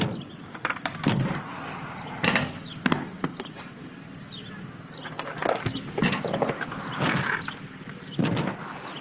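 Aggressive inline skates with Oysi Medium frames rolling on concrete, with repeated sharp clacks as the skates hit and land on a funbox. There is a longer scraping stretch in the middle as the skates grind along its top.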